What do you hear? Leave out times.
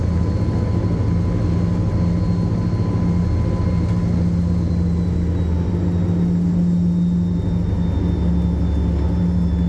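Diesel-electric banking locomotive running steadily, a loud continuous engine drone.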